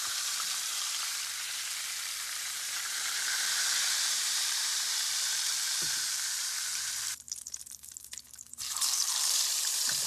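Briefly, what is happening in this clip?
Whole seasoned fish frying in hot oil in a frying pan: a steady, loud sizzle.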